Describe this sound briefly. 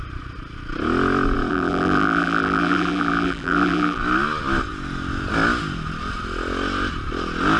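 Yamaha dirt bike engine being ridden hard, its pitch repeatedly rising and falling as the throttle is worked, with occasional knocks from the bike over bumps.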